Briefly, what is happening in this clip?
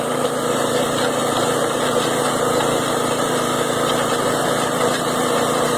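Vintage Jaeger cement mixer's small engine running steadily, driving the mixer.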